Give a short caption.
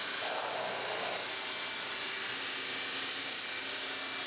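Handheld electric immersion blender running steadily with a high motor whine, its blade churning a liquid ice cream mix in a plastic tub.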